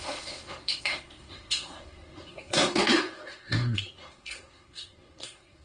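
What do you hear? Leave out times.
Close-up eating sounds: metal spoons and chopsticks scraping and clinking in bowls, with wet slurping of potato sujebi soup in irregular bursts.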